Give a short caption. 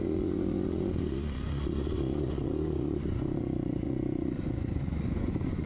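Off-road motorcycle engine running steadily under load.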